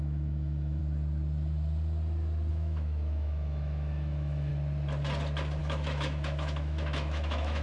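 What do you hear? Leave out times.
Compact articulated loader's engine running steadily.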